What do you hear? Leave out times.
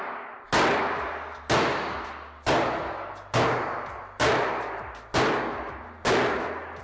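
Soft-faced hammer striking the sheet-steel hood of a 1940 Willys to knock a large dent back out.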